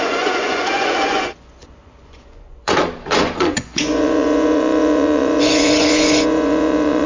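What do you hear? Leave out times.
Short bursts of rustling and a few clicks.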